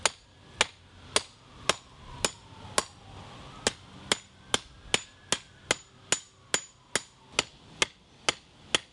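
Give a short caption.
Light hand hammer striking red-hot leaf-spring steel on an anvil while drawing out a knife tang.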